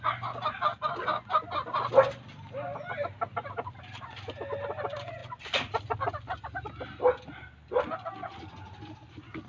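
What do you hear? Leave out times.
Chickens clucking repeatedly in short, closely spaced calls, broken by a few sharp clicks.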